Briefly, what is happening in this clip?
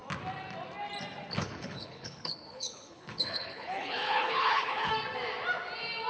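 Basketball game in a gymnasium.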